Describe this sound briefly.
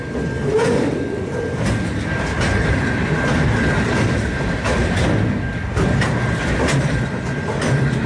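Freight train wagons passing close by at speed: steady rumble with wheels clicking over rail joints and a steady high-pitched wheel squeal. After two abrupt cuts, the quieter rumble of other passing trains, the first swelling and fading away.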